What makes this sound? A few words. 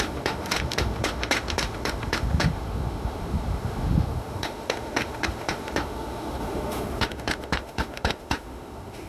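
clicks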